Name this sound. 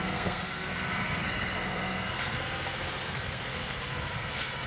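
truck engine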